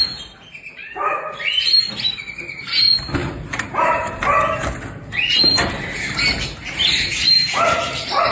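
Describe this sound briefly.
Spanish Timbrado canaries chirping and calling in short, repeated notes.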